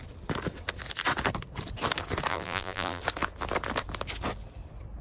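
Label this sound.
plastic bag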